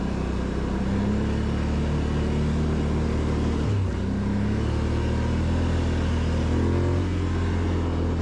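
Can-Am Outlander ATV engine running steadily as it is ridden, with a short dip in engine pitch about three and a half seconds in before it picks back up.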